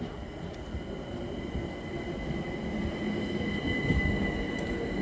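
London Overground electric train running on the rails with a steady high-pitched wheel squeal over a low rumble, growing louder as it approaches.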